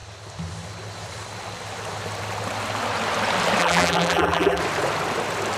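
A rushing noise like running water, swelling steadily and loudest about four seconds in.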